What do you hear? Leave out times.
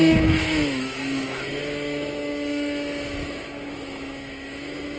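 Paramotor engine flying past.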